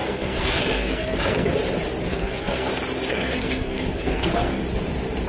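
Cardboard packaging being handled and rustling, with scattered light clicks and scrapes.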